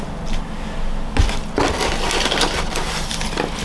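Rummaging in a cardboard box of packing: two short knocks about one and a half seconds in, then rustling and crinkling as a clear plastic pot is lifted out.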